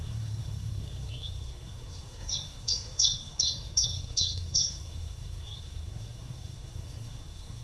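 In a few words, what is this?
songbird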